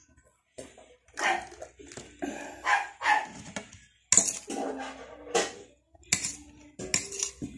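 A dog barking repeatedly, many short barks with some in quick pairs, starting about half a second in.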